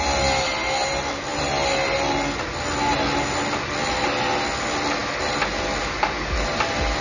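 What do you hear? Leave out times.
FABTEC MR-13A drill bit sharpener grinding the point of a twist drill as the bit in its collet chuck is turned against the wheel: a steady rasping grind that starts suddenly and wavers with the turning.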